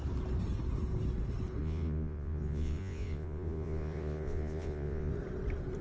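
Wind buffeting the camera microphone, a steady low rumbling noise, with a steady hum running through it.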